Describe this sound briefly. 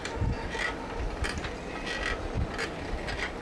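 A bike rattling and clicking irregularly as it rides over a rough surface.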